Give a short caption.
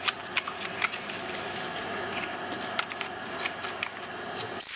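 Hard plastic parts of a Dyson vacuum's cyclone assembly clicking and rattling as they are handled and fitted together, over a steady wind noise softened by a furry microphone windscreen.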